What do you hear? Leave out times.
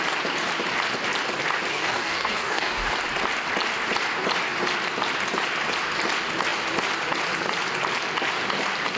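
Concert hall audience applauding steadily.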